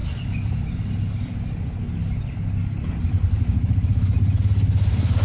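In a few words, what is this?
engine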